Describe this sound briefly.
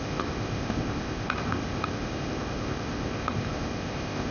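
Scattered raindrops tapping on an action camera's sealed waterproof housing: about a dozen sharp, irregular ticks.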